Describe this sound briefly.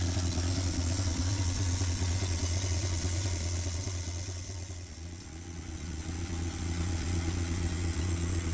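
Ford 390 FE V8 of a 1976 F-250 idling steadily and smoothly, with the puffing of a large exhaust leak in the sound.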